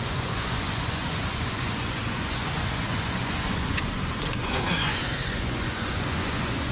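Steady rushing noise of sea surf and wind along the rocky shore, with a few sharp clicks about halfway through.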